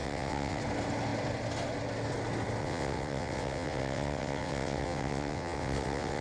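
Bizon Z040 combine harvester running while cutting grain, heard up on the operator's platform: a steady, loud engine and machinery drone.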